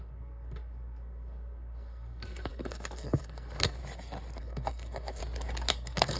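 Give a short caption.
Clear plastic shrink wrap being torn and peeled off a cardboard trading-card blaster box. A few light taps come first.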